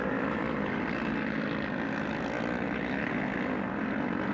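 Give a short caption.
Several motocross dirt bikes running together as they climb a dirt hill track, their engines overlapping in a continuous buzzing drone that rises and falls.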